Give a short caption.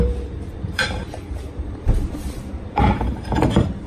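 Metal spatula scraping and clinking against a frying pan and a ceramic plate as burger patties are lifted and slid onto buns: about ten separate scrapes and clinks, a few with a short ring.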